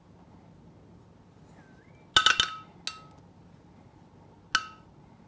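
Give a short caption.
Glass bowl clinking as white sauce is poured from it onto a lasagna, each strike ringing briefly.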